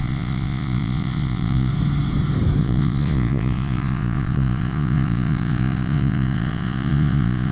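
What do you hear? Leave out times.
John Deere 2056 combine harvester running at working speed while cutting wheat.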